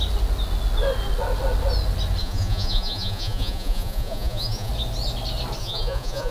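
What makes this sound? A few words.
vehicle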